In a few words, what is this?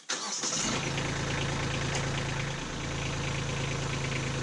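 tractor engine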